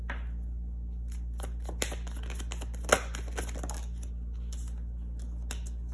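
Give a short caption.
Tarot cards being handled: a red-backed deck shuffled in the hands, with cards flicked and laid on a table.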